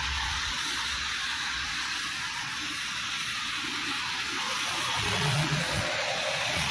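Heavy rain falling, a steady hiss, with a low hum coming in briefly a little past the middle.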